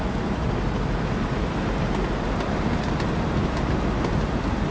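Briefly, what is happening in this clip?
1956 Mercury Montclair convertible cruising steadily on a country road, heard from inside the cabin: an even rush of wind and tyre noise with the engine low underneath.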